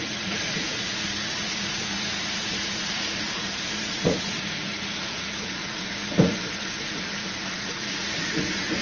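Hot water running steadily from a tap off to the side, an even hiss, with a few faint knocks.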